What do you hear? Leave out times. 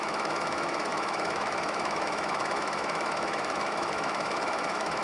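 Super 8 film projector running, its motor and film transport making a steady, rapid, even clatter.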